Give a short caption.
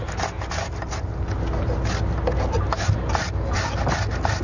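Fresh tomatoes being grated on a handheld metal grater.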